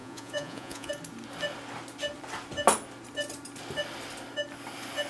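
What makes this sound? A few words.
patient monitor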